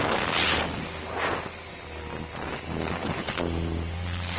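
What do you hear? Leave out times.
Align T-REX 500 electric RC helicopter running, heard from a camera on its nose: a steady high whine from the motor and gears over the hum of the rotor.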